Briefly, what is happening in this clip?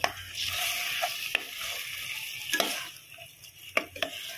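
Rice, pigeon peas and masala sizzling in oil in a pressure cooker.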